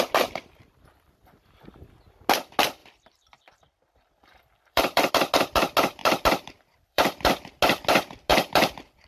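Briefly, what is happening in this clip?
Gunshots fired in strings during a multi-gun stage.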